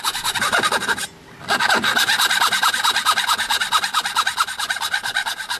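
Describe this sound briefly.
Hand saw cutting dovetails in a hardwood board: fast, even back-and-forth rasping strokes, in long runs with short pauses between cuts.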